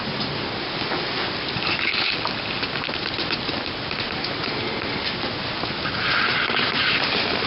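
Sugar gliders scrabbling over each other and nibbling treats: faint scattered small clicks, with a short rustle about two seconds in and a longer one near seven seconds.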